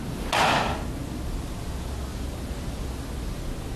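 A single sharp bang about half a second in, dying away within half a second, over quiet room tone.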